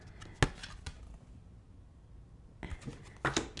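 Tarot cards being handled and laid down on a table: a sharp click about half a second in, then quiet, then a quick cluster of clicks and taps near the end as the cards are set down.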